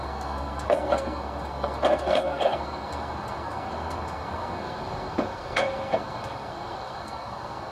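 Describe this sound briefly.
Sharp metal clanks and knocks of a log cant being handled and clamped on a bandsaw sawmill bed.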